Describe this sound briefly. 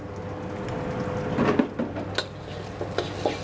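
Metal spatula scraping and tapping against a wok during stir-frying, with the food sizzling.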